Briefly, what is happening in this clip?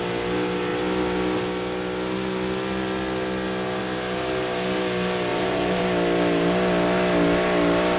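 Two-wheel-drive pulling truck's engine at full throttle on a pull, dragging the weight sled.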